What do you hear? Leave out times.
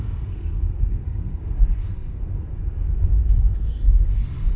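Low, uneven rumble of a moving vehicle: road and wind noise that swells and eases.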